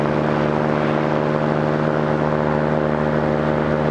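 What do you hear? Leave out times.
Paramotor engine and propeller running at steady cruise power in flight, with heavy wind buffeting on the microphone.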